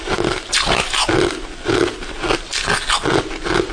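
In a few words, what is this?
chewing ice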